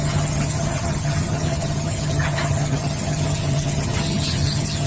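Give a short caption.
Tractor-driven Kamdhenu maize thresher running steadily under load while shelling corn, with the steady drone of the 15 hp Kubota mini tractor's engine driving it. A few faint ticks over the drone.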